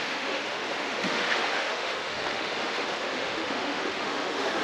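Small waves washing and swirling among rocks at the water's edge, a steady rushing wash.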